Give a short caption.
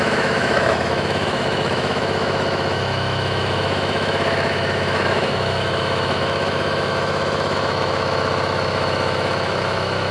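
Kobalt brushless one-handed reciprocating saw running at full speed, its blade cutting steadily through a thick wooden post.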